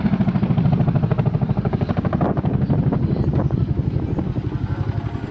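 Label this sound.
helicopter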